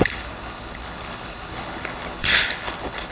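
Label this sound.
circlip pliers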